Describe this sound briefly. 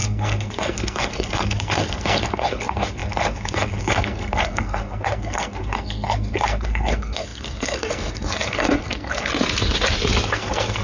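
Dog chewing and gnawing on a raw cow tongue, a steady run of irregular short clicks and bites.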